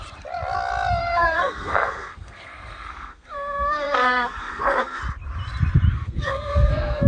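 Zebra distress calls, a series of pitched cries with falling glides, as it is held by the throat by a lioness. A low rumbling noise runs underneath in the last two seconds.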